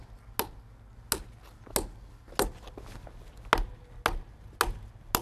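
Small steel hammer striking steel wedges set in feathers in a line of drilled holes in a granite block: about nine sharp metallic taps, roughly two a second, driving the wedges evenly to split the stone along the holes.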